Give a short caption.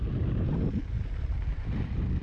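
Wind rushing over the microphone and tyre noise on a dry dirt trail as a Yeti SB5 mountain bike rolls along at speed, with short clicks and rattles from the bike over bumps.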